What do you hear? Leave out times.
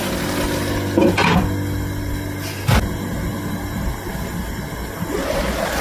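Glass pot lid clinking against the metal rim of an electric pot a few times.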